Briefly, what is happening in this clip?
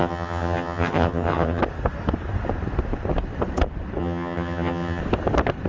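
Steady low rumble of a moving car, with wind buffeting the microphone.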